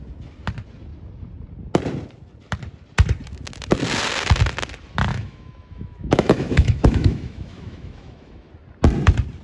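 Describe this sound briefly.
Fireworks display going off.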